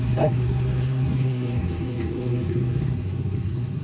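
Steady low hum of a motor vehicle's engine running near the street, easing off near the end.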